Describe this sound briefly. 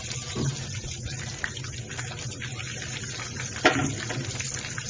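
Ginger-garlic paste sizzling steadily in hot oil in a non-stick kadai.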